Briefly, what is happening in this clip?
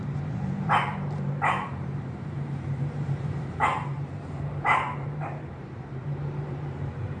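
A dog barking, five short barks in two pairs and a weaker last one, over a steady low hum.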